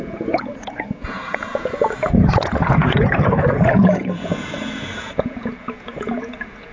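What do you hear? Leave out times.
Diver breathing through a scuba regulator, heard underwater: a short hiss on each inhale.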